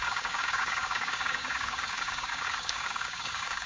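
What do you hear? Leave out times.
Cleaner being forced through an RV's transmission cooler lines, hissing and spluttering as it blows old fluid and gunk out of the open line into a rag.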